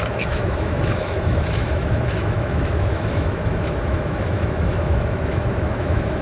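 Steady road and engine rumble inside a moving car's cabin. Near the start come a few short, crisp crunches of a ridged potato chip being bitten.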